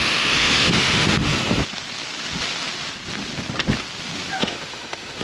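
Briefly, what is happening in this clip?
Nylon stuff sacks and camping gear rustling and crackling as they are handled and packed.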